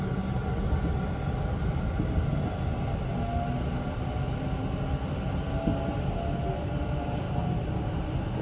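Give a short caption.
Hanshin 1000 series electric train's Mitsubishi IGBT VVVF inverter and traction motors whining, several tones slowly rising in pitch as the train gathers speed, over a steady rumble of wheels on rail, heard inside the passenger car.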